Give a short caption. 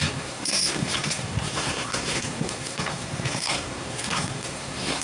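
Irregular light clicks and clinks of metal fire tongs picking up glowing charcoal embers and dropping them into a small clay charcoal stove, with a wire grill net set on top.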